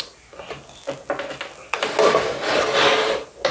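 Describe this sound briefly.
Handling noises of a power cable being fitted and plugged in.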